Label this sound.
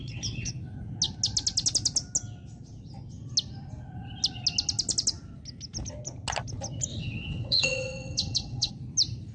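sunbird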